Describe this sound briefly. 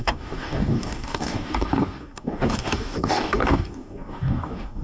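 A run of sharp knocks and clicks with rustling between them: gear and bait being handled aboard a small fishing boat.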